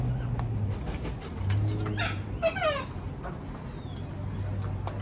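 Sulphur-crested cockatoo giving a quick run of short chattering calls about two seconds in, with a few sharp clicks before and after.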